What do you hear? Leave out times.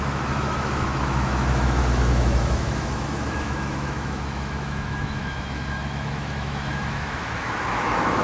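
Grimme Tectron self-propelled potato harvester running steadily as it lifts a row of potatoes.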